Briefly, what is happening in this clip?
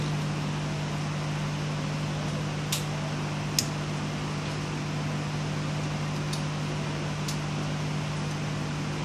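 Hot air rework gun blowing steadily onto a phone circuit board, a constant fan hum, heating the solder to free the SIM card slot. A few short clicks break in now and then.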